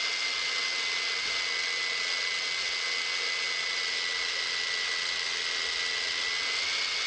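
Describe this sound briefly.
775 DC electric motor driving a 3D-printed planetary gearbox while lifting a heavy load of about 40 kg: a steady high whine.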